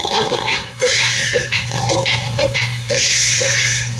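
A puppeteer's voice doing a sleeping wolf puppet's snoring: two long hissing breaths, with strings of short, low snorts between them.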